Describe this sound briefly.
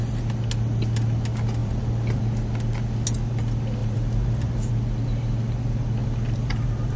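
Steady low hum inside a car, with a few faint crunches of someone chewing a sandwich.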